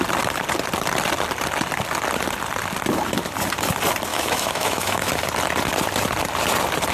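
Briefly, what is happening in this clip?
Rustling and crinkling of a plastic bag and tent gear being handled.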